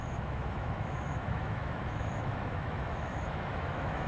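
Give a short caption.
Train on the JR Tokaido Line running across a long steel truss railway bridge.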